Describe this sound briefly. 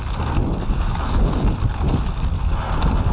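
Mountain bike running fast down a dirt singletrack: heavy wind buffeting on the microphone over the tyres on dirt, with constant knocking and rattling from the bike over bumps.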